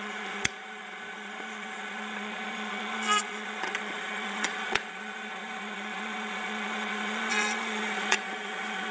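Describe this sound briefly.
Bosch 1617 EVS router running at speed under a router table, a steady whine with a few brief sharp noises as the chamfer bit cuts the edges of a small hardwood piece.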